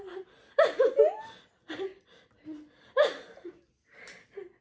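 Two women laughing in short bursts. The loudest burst comes about a second in and another about three seconds in.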